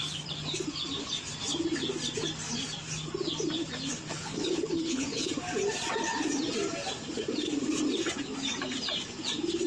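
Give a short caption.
Racing pigeons cooing at the loft in repeated low, bubbling phrases, with small birds chirping high over them.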